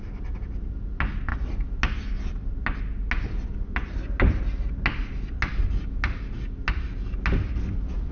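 Chalk writing on a chalkboard: a string of short taps and scrapes, about one or two a second, as letters are written.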